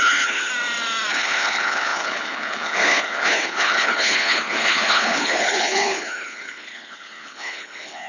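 The Hot Bodies GTX2 truck's twin .26 nitro engines revving up and down in a high-pitched, buzzing run as the truck drives off. The sound fades steadily from about five and a half seconds in as the truck moves away.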